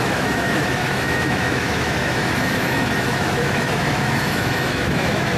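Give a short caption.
A machine running steadily: an even hiss with a thin, high, constant whine and a low hum beneath it.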